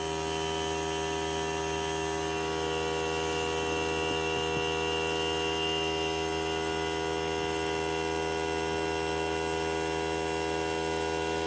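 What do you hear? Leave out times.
Air compressor running steadily with a dense, even hum while it feeds an air chuck inflating a trailer tire's inner tube.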